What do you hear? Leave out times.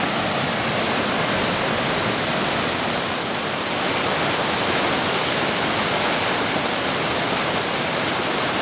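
Muddy flash-flood water pouring over stepped sandstone ledges: the steady, even rush of a full waterfall.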